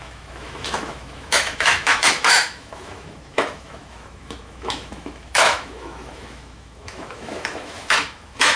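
Sharp mechanical clicks and clacks of a rifle and its gear being handled: a quick run of five about a second in, then single clacks, the loudest about five seconds in, and two more near the end.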